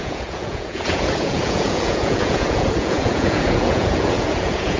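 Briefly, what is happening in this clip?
Small ocean waves breaking and washing up over sand and rocks at the shoreline.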